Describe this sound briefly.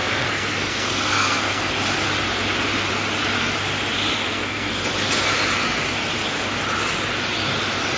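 Modified-class radio-controlled touring cars racing laps on an asphalt track: a continuous high-pitched whine of electric motors and tyres that swells and fades as cars pass, over a steady low hum.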